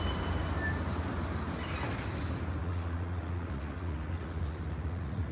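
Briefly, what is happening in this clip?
City street traffic: a loud passing vehicle fades away.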